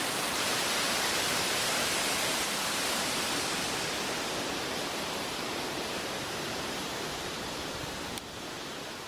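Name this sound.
engine, river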